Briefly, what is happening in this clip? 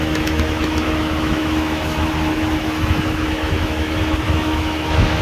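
Steady hum and whir of a running fan.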